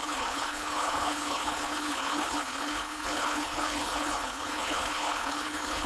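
Handheld electric whisk running steadily as it whips body butter of shea butter, cocoa butter and grapeseed oil in a plastic container, its motor tone dipping briefly about five times.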